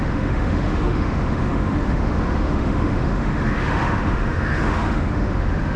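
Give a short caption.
Mercedes-Benz Actros L truck driving at steady speed, with a constant low engine and road rumble.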